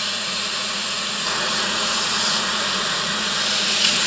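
Ice water from a soaked towel hissing into steam on the freshly welded, still-hot steel tube of a Super Duty Dana 60 front axle. The hiss starts suddenly and holds steady. It is the quench that shrinks the weld beads to pull the bent axle tube straight.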